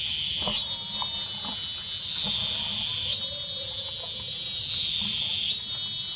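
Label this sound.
cicadas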